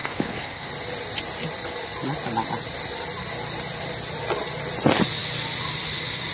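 Insect chorus: a steady high-pitched hiss that swells and fades in waves about a second apart, with a few light clicks and one sharp knock about four and a half seconds in.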